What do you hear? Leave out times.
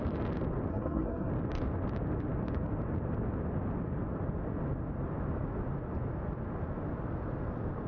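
Controlled implosion of the Georgia Dome stadium.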